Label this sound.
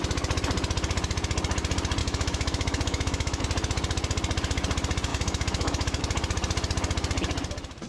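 construction machine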